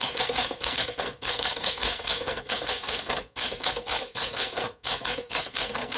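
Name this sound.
typewriter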